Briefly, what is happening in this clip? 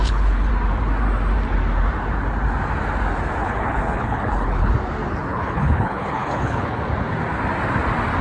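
Road traffic on a city street: cars driving past in a steady wash of tyre and engine noise.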